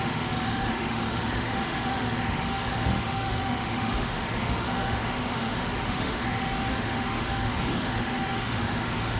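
Ready-mix concrete truck running steadily while delivering flowable fill, its engine and drum drive making a constant drone with a steady higher whine.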